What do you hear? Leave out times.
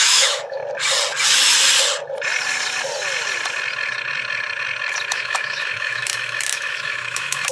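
Electric motors and gears of a toy RC excavator whirring as it works its boom and bucket.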